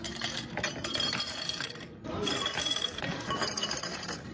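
Ice cubes scooped with a metal ice scoop and tipped into glass jars, clattering and clinking against the glass. It comes as two scoopfuls, with a short pause about one and a half seconds in.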